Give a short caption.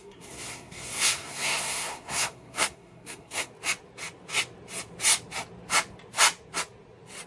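Canned compressed-air duster blown through its straw nozzle into a desktop PC case: a run of quick hissing puffs.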